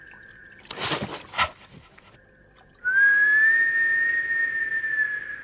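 A high, steady whistled note that dies away, then comes back loud a little past two and a half seconds in and holds for nearly three seconds before fading. A short, harsh burst of noise cuts in about half a second in.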